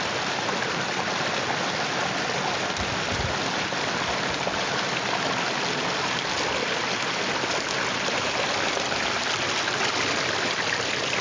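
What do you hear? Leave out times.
Steady rush of a river's cascades and small waterfalls pouring over rock.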